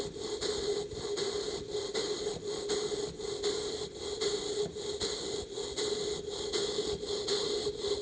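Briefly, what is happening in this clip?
Cretors vertical oscillating model steam engine running slowly on low-pressure compressed air, puffing its exhaust in a steady rhythm through a copper-vase chuff enhancer, with a steady hiss of air.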